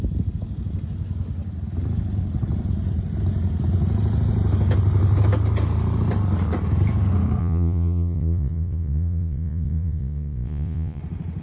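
A vintage motorcycle's engine growing louder as the bike approaches and passes close by, then fading away, with a burst of rattling clicks as it passes, as it crosses a cattle grid. Near the end, more old motorcycles running, quieter.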